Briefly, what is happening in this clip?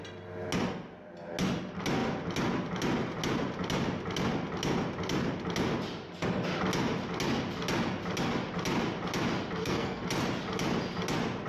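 Power hammer striking a long metal rod held between its dies.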